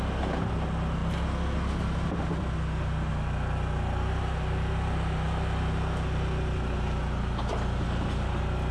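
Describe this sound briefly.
Side-by-side utility vehicle's engine running.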